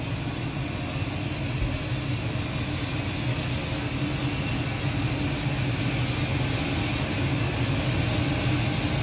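Steady cabin noise of a jet in flight: an even, low drone of engine and air noise with a faint steady hum in it.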